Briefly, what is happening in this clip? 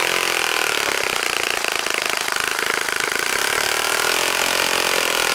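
Saito FA-65 single-cylinder four-stroke glow model airplane engine on its first run after a rebuild: a few short bursts as it is cranked.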